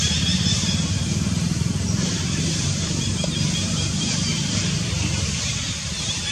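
Steady outdoor background noise: an even low rumble with a thin, wavering high-pitched whine above it, and no distinct calls.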